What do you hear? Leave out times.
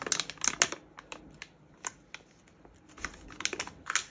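Plastic or paper packaging crinkling and rustling as it is handled, in irregular short bursts.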